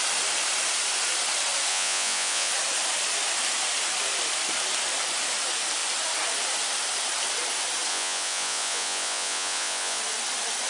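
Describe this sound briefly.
Bigăr waterfall: water falling in a curtain of thin streams over a moss-covered rock dome into a pool, a steady, even rush of splashing water.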